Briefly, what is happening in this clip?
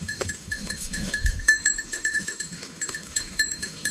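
Goats grazing right at the microphone: quick clicks of grass being torn and chewed, with a small bell jingling almost without pause.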